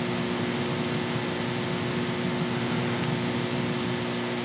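Steady hiss with a faint, even low hum: room tone and recording noise, with no other event.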